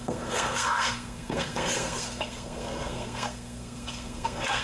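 Metal ice cream scoop scraping through cookie dough against the side of a stainless steel mixing bowl: a few short scrapes and clicks, the loudest near the end. A faint steady hum runs underneath.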